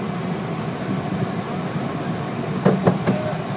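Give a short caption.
Steady rumble and hiss of an automatic car wash heard from inside the car's cabin.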